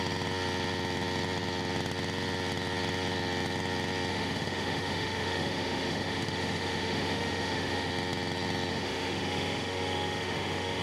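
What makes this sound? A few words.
RC car engine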